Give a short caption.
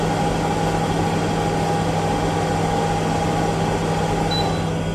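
Skywalker coffee roaster's cooling fan running at 85% with the heater off, a steady hum.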